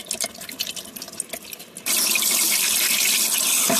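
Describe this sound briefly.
Tap water running onto a raw whole chicken in a stainless-steel sink as hands rub and wash it, with a few knocks.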